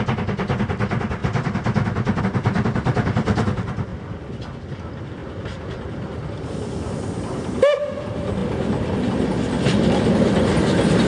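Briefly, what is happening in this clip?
Steam train running by: a rapid clatter.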